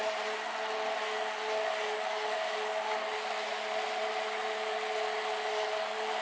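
Electric stick blender running steadily in a plastic jug, blending lye solution into olive oil at the start of soap-making: a constant motor whine over the churning of the liquid.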